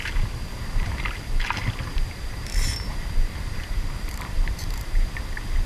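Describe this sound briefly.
Shimano Aernos 1000 spinning reel being wound in while a small fish is played on an ultralight rod.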